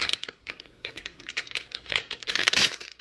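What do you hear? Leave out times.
Clear plastic packaging crinkling in quick crackles as it is handled.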